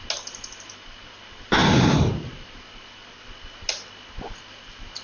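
A loud breath out, a sigh into the microphone, about a second in. Around it are a few faint computer keyboard clicks as a command is typed.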